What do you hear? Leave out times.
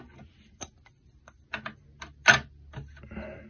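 Plastic parts of a bidet attachment's mounting brackets being handled and pressed into place: scattered light clicks and taps.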